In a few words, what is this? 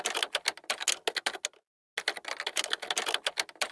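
typing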